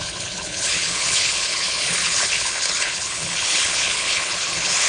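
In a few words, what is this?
frying meat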